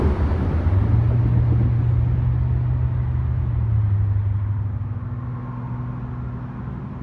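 Rumble of a receding Amtrak Cascades train fading away, leaving a low steady engine hum that drops slightly in pitch about halfway through and grows quieter.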